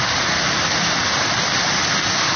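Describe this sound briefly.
Wildfire burning through trees and brush, a steady rushing hiss of burning vegetation.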